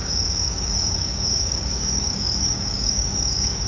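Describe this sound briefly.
Steady, high-pitched chirring of crickets, with a low rumble underneath.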